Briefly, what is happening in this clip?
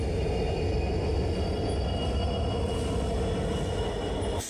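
A BNSF freight train passing close by.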